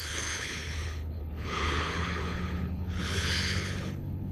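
A man breathing forcefully through the mouth in Wim Hof method breathing: deep breaths in and out, each about a second long, one after another with short gaps. A low steady hum sits underneath from about halfway in.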